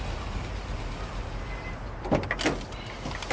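Vehicle doors being handled: a run of short clicks and knocks about one and a half seconds in, as a door is latched and shut, over a low steady rumble of a street.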